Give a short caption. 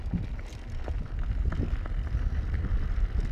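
Mountain bike riding down a rocky trail: scattered clicks and rattles over the stones.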